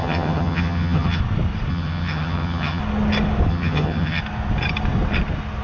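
Heavy truck's diesel engine running steadily with a constant low hum, while a recovery chain, grab hook and winch-cable eye clink lightly many times as they are handled.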